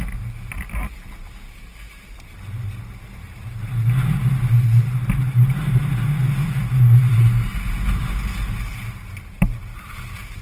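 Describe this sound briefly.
Skis sliding and scraping over groomed snow on a downhill run, with a low rumble that swells and fades and scattered sharp clicks.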